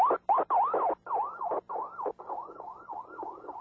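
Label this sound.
police siren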